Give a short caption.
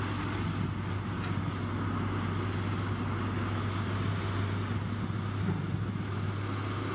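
Heavy diesel engine of earthmoving machinery running steadily.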